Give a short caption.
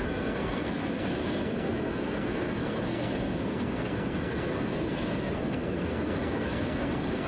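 Freight train rolling by.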